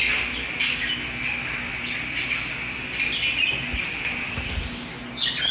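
Bird chirps in the background over a faint steady hum.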